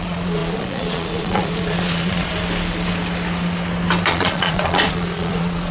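Raw plantain cubes sizzling as they fry in oil in a nonstick pan. About three and a half seconds in, a spoon scrapes and taps against the pan a handful of times as the pieces are stirred.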